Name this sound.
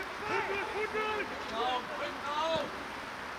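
football match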